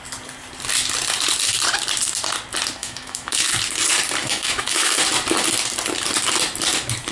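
A 2016 Bowman baseball card pack being torn open by hand, its wrapper crinkling and crackling in irregular bursts that start about half a second in.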